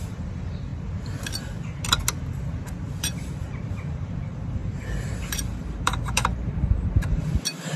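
Scattered light metallic clicks and clinks of a spanner working the rear-wheel chain adjuster bolt on a motorcycle swingarm, as the adjuster is nudged to its mark, over a low steady background rumble.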